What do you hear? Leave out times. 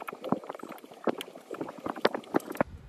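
Fingers pressing and smoothing two-part epoxy putty over a hole in a fridge's plastic inner liner.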